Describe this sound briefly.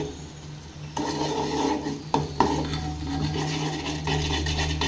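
Metal spoon stirring and scraping around the bottom of a metal pot of hot decoction as jaggery is mixed in, with a few light clinks, over a steady low hum.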